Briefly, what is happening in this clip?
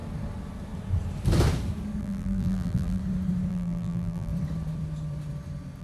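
2018 Blue Bird Vision school bus driving along, heard from inside the passenger cabin: steady engine and road rumble.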